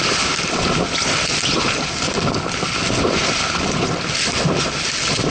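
Leafy brush and branches rustling and scraping against a hiker and the camera while pushing through dense undergrowth, with many scattered snaps and crackles of twigs and footsteps.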